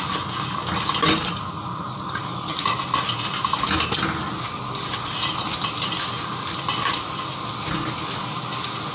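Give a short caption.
Pre-fried zalabia (luqmat al-qadi) dough balls frying in hot oil in a stainless-steel pan with a steady sizzle.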